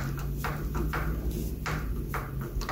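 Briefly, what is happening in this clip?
A hand-turned Phillips screwdriver backs out the screws of a deadbolt latch faceplate in a wooden door edge, giving an irregular run of faint metal clicks as the tip turns and regrips in the screw heads.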